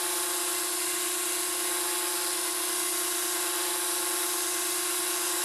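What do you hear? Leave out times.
Belt grinder running steadily, its abrasive belt sanding the edge of a thin wooden knife template: a constant motor hum under a high sanding hiss.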